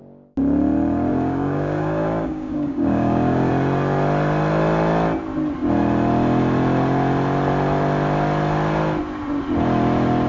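A 2015–2017 Ford Mustang GT's 5.0 Coyote V8 through a Borla Touring cat-back exhaust, accelerating hard. The engine note cuts in suddenly about half a second in and climbs in pitch. Every few seconds it breaks and drops as the car shifts up, three or four times.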